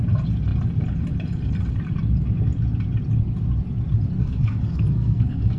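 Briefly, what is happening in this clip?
Whiskey poured slowly from a glass bottle into the narrow neck of a glass decanter: a steady trickle with many small drips.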